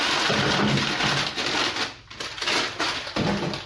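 Digestive biscuits tipped from their crinkly plastic packet into a clear plastic bag: a dense rustle and crinkle of plastic with the biscuits sliding in, breaking off briefly about two seconds in, then going on more quietly.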